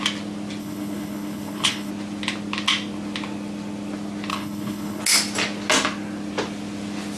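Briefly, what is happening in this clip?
Irregular clicks, taps and short rustles of craft materials being handled during wreath-making.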